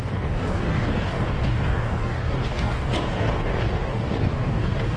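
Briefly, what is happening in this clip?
Loud, steady wind noise rumbling on the microphone of a camera carried on a moving bicycle.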